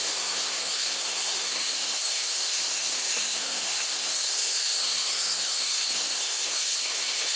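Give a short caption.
Hypertherm HPR400XD plasma arc cutting steel plate, a loud, steady hiss.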